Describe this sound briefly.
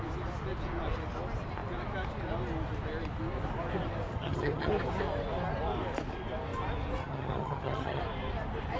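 Indistinct chatter of players and spectators at a youth baseball game, over a steady low rumble.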